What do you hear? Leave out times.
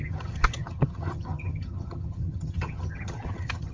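Scattered snaps, clicks and squelches of a person working in a mangrove thicket, handling branches and shifting in deep mud.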